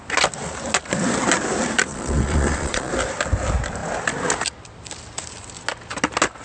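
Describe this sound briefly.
Skateboard wheels rolling on rough asphalt, the rumble swelling and fading as the board passes, with several sharp clacks of the board's deck and wheels knocking on the ground.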